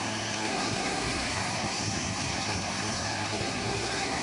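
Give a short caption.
A small petrol engine drives a two-man mini tea plucking machine, running steadily while the cutter bar shears across the tea bushes.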